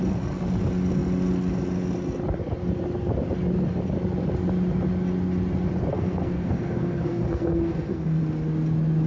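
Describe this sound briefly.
25 hp Johnson outboard motor running steadily under way on a 14 ft jon boat.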